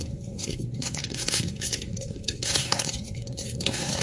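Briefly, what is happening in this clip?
A Donruss basketball card pack's plastic wrapper being torn open and crinkled by hand: a long run of crackles and sharp little rips.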